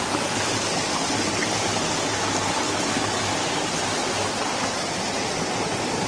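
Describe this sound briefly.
Mountain stream water rushing and splashing over boulders in small cascades, a steady close-up rush of water.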